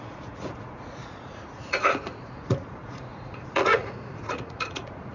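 Metal battery cable terminal clamps clanking as they are dropped back onto the truck's battery posts: two loud metallic clanks about two and four seconds in, with a few lighter clicks between.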